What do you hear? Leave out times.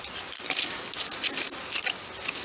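Knife blade cutting and scraping along a thin split stick of dry wood: a run of short, sharp strokes at uneven intervals.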